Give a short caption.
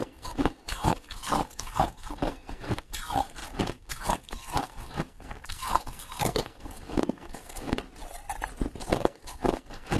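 Ice being bitten and chewed close to a lapel microphone.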